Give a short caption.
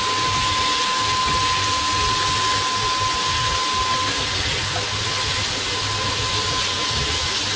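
Diced chicken and onion sizzling steadily in a nonstick frying pan.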